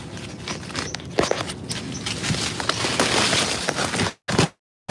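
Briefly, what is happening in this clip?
Rustling of leaves and twigs as a hand reaches into a tree's branches, with scattered sharp clicks and knocks from the phone being handled close to its microphone.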